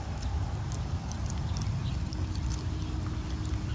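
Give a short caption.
Outdoor ambience: a steady low rumble, as of wind on the microphone, with scattered faint ticks and crackles throughout.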